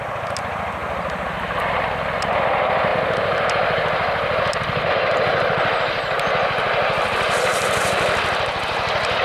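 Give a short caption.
Chinook tandem-rotor helicopter flying low.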